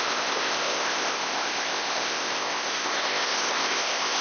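Mountain stream rushing over rocks, a steady hiss of water that gets louder about three seconds in.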